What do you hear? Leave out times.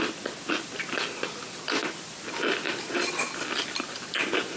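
A person chewing crackers.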